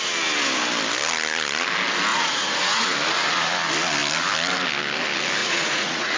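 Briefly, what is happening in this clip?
Motocross bike engines revving hard, several at once, their pitch climbing and dropping again and again as the riders open and close the throttle and shift gears.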